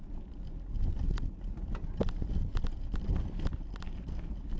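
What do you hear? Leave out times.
Hardtail mountain bike clattering down a rocky trail, heard through a pocket camera duct-taped to its handlebars: a constant irregular rattling and knocking of the bike and the loose camera mount over a deep rumble.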